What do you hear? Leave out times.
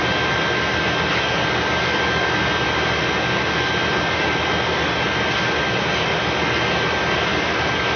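Steady machine noise: a constant drone with a thin high whine running through it, unchanged throughout.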